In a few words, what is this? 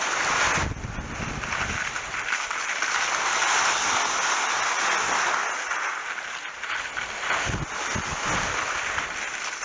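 skis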